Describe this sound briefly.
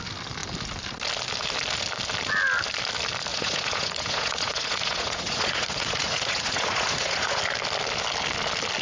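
Whole quail deep-frying in hot oil in an aluminium pan over a wood fire, giving a steady crackling sizzle.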